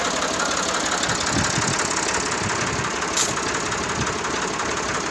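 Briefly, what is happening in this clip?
IMT 540 tractor's diesel engine idling steadily.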